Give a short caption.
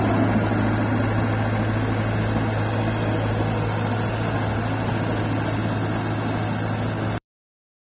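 Komatsu PC75 mini excavator's diesel engine running steadily at idle, a constant low hum with a few light knocks.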